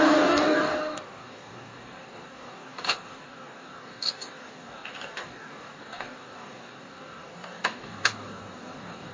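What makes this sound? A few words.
belt sander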